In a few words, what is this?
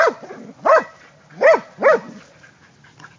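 dog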